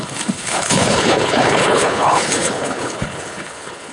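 A single gunshot from a hunting gun about a second in, followed by a couple of seconds of loud, rough rustling and crashing as a charging wild boar bursts through low scrub.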